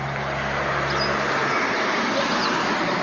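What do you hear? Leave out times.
Small birds chirping over outdoor ambience, with short calls scattered through.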